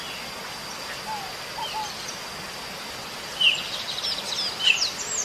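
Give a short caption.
Maritacas (parakeets) calling in the wild: many short, high chirps in quick runs, with lower short calls repeating throughout, over a faint steady high tone.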